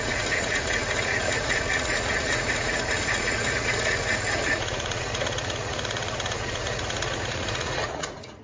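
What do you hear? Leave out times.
Horizontal metal-cutting bandsaw running, its blade cutting through rectangular steel tubing.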